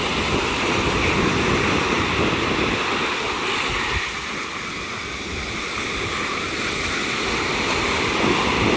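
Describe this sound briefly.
Ocean surf breaking and washing up the beach, rising and falling as the waves come in, with wind rumbling on the microphone.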